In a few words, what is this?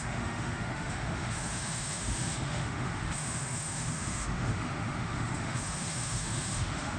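paint sprayer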